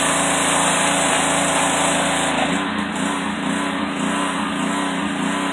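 Petrol-engine pressure washer running, with the hiss of its spray jet. About three seconds in, the spray hiss drops and the engine note starts to waver in a regular beat.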